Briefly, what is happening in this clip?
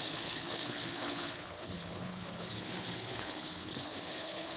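Gas string trimmer running while cutting grass, its small engine revving up and down several times as the throttle is worked.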